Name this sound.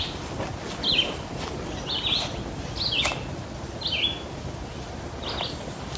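bird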